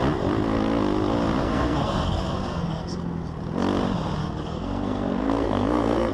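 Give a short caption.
Single-cylinder motocross bike engine heard from the rider's helmet, revving hard up and down through the gears. The throttle is shut off briefly a few times.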